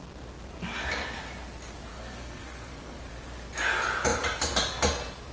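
A person breathing out heavily about half a second in, then a louder breath mixed with several light metal clicks about three and a half seconds in, as a wrench is handled at the CO2 regulator.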